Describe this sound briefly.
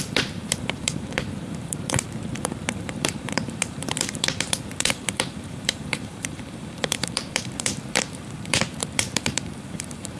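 Open fire crackling.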